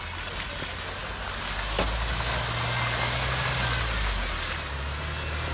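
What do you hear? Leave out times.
Jeep Wrangler Rubicon's engine pulling the vehicle through snowy, muddy ruts, growing louder as it approaches.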